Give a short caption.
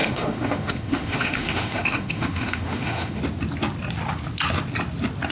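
Close-miked chewing of braised aged kimchi and pork with rice: quick, wet mouth clicks and smacks in steady succession.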